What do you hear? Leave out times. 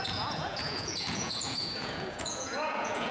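Basketball game in a gymnasium: a ball bouncing on the hardwood floor, with players and onlookers calling out and talking, all echoing in the hall.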